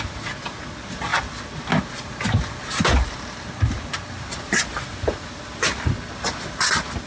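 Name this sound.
turntable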